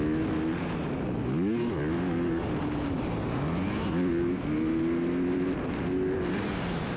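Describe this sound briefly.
Dirt bike engine ridden hard, heard close up from on the bike: it revs up and drops back over and over as the throttle is opened and shut.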